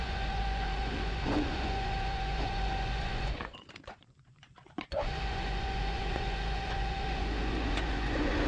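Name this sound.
lathe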